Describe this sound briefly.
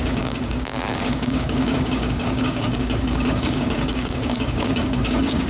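A few faint plastic clicks and rustles as a Playmates Kong action figure is handled and its battle axe is fitted into its hand, over a steady low hum.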